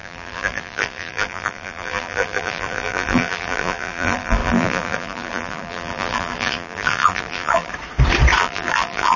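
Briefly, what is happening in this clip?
Tap water running onto a stack of ink-soaked printer waste ink pads while hands squeeze them, with irregular wet squelches and splashes as the overflowed waste ink is washed out.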